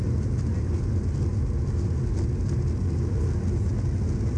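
Steady cabin noise inside a Boeing 737-800 in flight: an even, loud low rumble of engines and airflow that does not change.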